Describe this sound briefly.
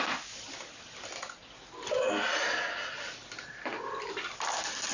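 Handling and movement noises.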